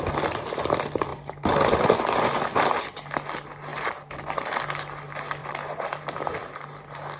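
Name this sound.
paper wrapper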